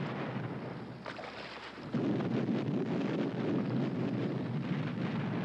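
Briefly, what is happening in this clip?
Battle soundtrack of shellfire: a continuous rumble of explosions that builds up.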